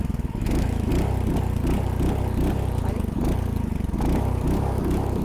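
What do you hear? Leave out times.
Takata 7.5 hp four-stroke gasoline engine with a geared, diagonal output shaft, running loudly and steadily.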